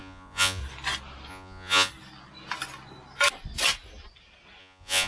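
Garden spade digging over loose soil: short scrapes and crunches as the blade cuts in, about six times at irregular intervals.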